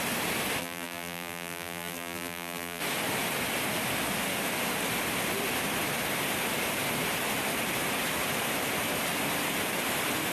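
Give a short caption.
A small waterfall pouring down a sloping bedrock slide in a creek: a steady, unbroken rush of water.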